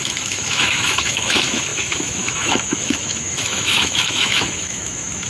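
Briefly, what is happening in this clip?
Cut bamboo poles knocking and clacking against each other as they are handled and tied into a bundle, with rustling and crunching from dry leaf litter.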